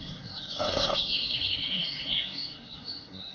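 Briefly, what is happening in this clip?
Birds chirping in a run of short, quick high notes, over a steady background hiss. Two brief rushing bursts of noise break in.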